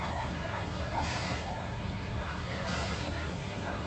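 Fairground ride running, a steady low machine hum under the chatter of a crowd of voices, with a hissing whoosh that swells about every second and a half.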